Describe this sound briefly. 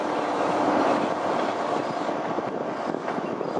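High Speed Train of Mk3 coaches running slowly: a steady rumble of wheels on rail with a faint thin wheel squeal, heard close up from an open coach window.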